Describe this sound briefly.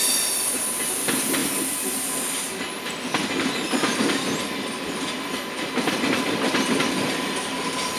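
SBB electric passenger trains rolling slowly through the station tracks, with a steady rumble and high-pitched wheel squeal from the curves and points.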